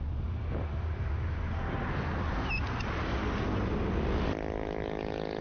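Wind rumbling on the microphone and road noise from motor traffic during a bike ride. About four seconds in, the sound switches abruptly to a steady, even-pitched drone like an engine running.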